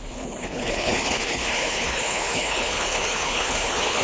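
Anar (cone-shaped firework fountain) burning: a loud, steady hiss of spraying sparks that swells over the first second and then holds.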